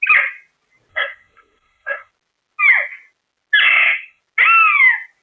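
Alexandrine parakeet calling: about six calls, roughly one a second. The first few are short and faint, and the later ones are longer and louder, with a pitch that arches up and falls away.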